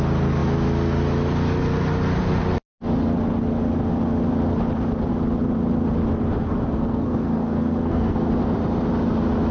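Airboat's engine and propeller running at speed across the water, a loud, steady drone. The sound cuts out completely for a moment about two and a half seconds in, then resumes.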